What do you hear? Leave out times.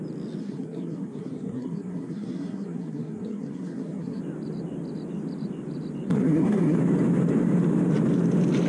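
Steady low outdoor rumble with a faint, rapid high flicker above it.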